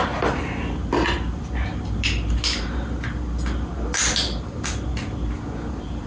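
Scattered light clicks and taps from handling, irregularly spaced, the two strongest about a second and about three and a half seconds in, over a faint low hum. The tattoo pen's motor is not running.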